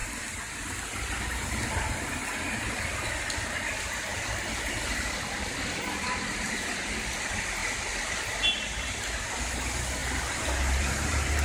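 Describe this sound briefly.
Heavy rain on a city street, with traffic hissing past through the wet road: a steady rush of rain and tyre spray.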